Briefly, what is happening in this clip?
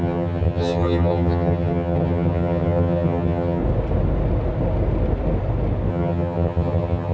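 Inside the cab of a MAN TGX 500 truck cruising on a motorway: a steady low drone from its six-cylinder diesel engine and the tyres on the road.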